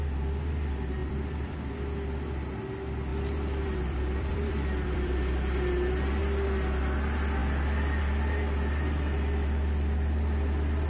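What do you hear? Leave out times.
Heavy tanker truck's diesel engine running under load as it crawls through deep mud, steady and loud.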